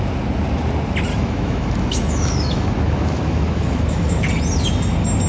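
Three high-pitched squeals from juvenile long-tailed macaques: a short one about a second in, a longer rising-and-falling one about two seconds in, and a falling one about four and a half seconds in. They sound over a steady low rumble.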